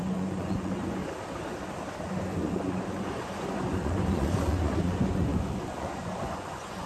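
Kubota DC-70 combine harvester's diesel engine running as it cuts rice, a steady hum that swells about halfway through. Under it, a low rumble of wind on the microphone.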